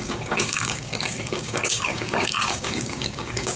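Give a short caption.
Close-miked wet chewing and mouth sounds from eating stretchy cheese: an irregular run of sticky clicks and smacks.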